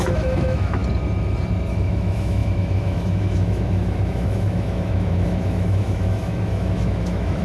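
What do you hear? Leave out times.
MTR M-Train metro car: rapid door-closing beeps over a hiss, ending in a sharp knock as the doors shut. After a steady hum, the traction motors' whine rises steadily in pitch as the train pulls away.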